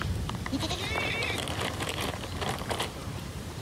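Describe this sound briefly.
A goat bleating several times, faint, with short wavering calls.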